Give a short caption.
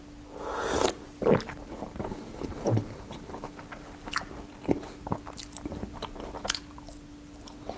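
Close-miked chewing and biting of a chocolate-glazed curd snack (glazed syrok): wet mouth sounds and many small clicks.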